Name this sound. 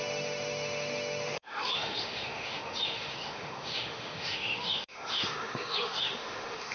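birds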